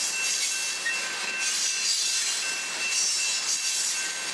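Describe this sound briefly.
Covered hopper cars of a freight train rolling past on steel wheels and rail, a steady loud clatter and rumble with a thin, steady high-pitched tone over it.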